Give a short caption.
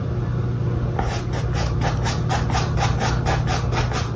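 Bristles of a small paintbrush flicking across a canvas in short strokes, laying in acrylic fur.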